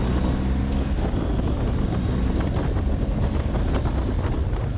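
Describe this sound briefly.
Wind buffeting the microphone on a moving adventure motorcycle, with the engine running underneath.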